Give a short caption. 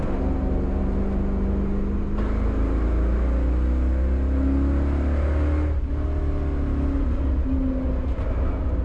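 Chevrolet Caprice 9C1's LT1 V8 at racing speed, heard from inside the cabin: a heavy low drone whose pitch repeatedly rises and falls as the engine pulls, lifts and is shifted through the T56 six-speed manual.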